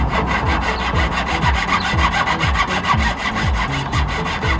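Hand fretsaw with a fine blade rasping back and forth through a strip of dense purpleheart in quick, even strokes, cutting slowly.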